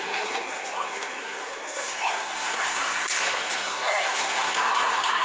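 Ice rink ambience during live hockey play: faint shouting voices of players and spectators echoing in the arena, with a couple of sharp stick-on-puck clacks in the middle.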